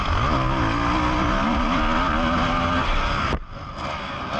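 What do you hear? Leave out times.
Ducati Desmo 450 single-cylinder four-stroke motocross engine under hard riding, its pitch repeatedly climbing and falling as the rider opens and shuts the throttle through the gears.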